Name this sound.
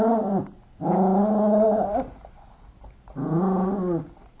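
dog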